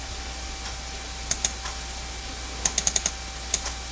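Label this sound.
computer mouse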